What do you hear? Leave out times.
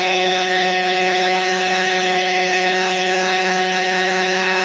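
JEN .57 engine of an RC model plane running on the ground.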